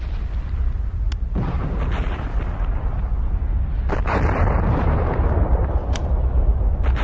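Hunga Tonga–Hunga Haʻapai volcano erupting: a continuous deep rumble with several sharp cracks and bangs of explosions over it, the strongest about a second and a half and four seconds in.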